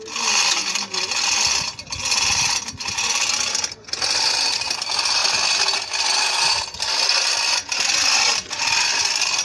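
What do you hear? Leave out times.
Manual chain hoist working under the load of a Toyota 1KD diesel engine: the hand chain rattles through the hoist and the pawl ratchets in a continuous run of clicking, broken by short dips between pulls.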